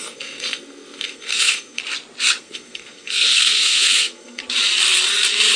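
Small battery motor of a toy bullet train whirring in stop-start bursts, its gears and wheels grinding as it strains to pull the block wagons along plastic track. A brief squeak right at the start.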